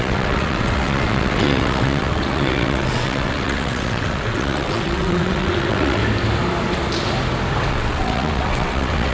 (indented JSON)
{
  "title": "Altstadt, Düsseldorf, Deutschland - Düsseldorf, K20, Entry Hall",
  "date": "2012-11-05 16:55:00",
  "description": "At the entry hall of the contemporary art museum K20. The sound of voices and steps reverbing in the open hallway with a small water pool.\nThis recording is part of the exhibition project - sonic states\nsoundmap nrw - topographic field recordings, social ambiences and art places",
  "latitude": "51.23",
  "longitude": "6.78",
  "altitude": "43",
  "timezone": "Europe/Berlin"
}